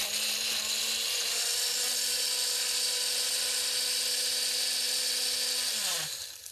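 Countertop blender running at full speed, puréeing water, a peeled lemon and a bunch of parsley into a green drink. Its motor pitch steps up slightly about one and a half seconds in, and about five and a half seconds in it is switched off and winds down with falling pitch.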